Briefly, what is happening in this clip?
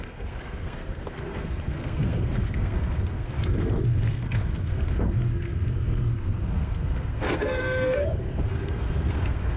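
Wind buffeting the microphone of a moving e-bike, a steady low rumble.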